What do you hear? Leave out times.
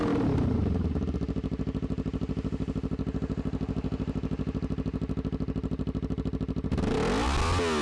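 Kawasaki Ninja 300's parallel-twin engine, very loud through a straight pipe with the muffler removed, revved in repeated quick throttle blips.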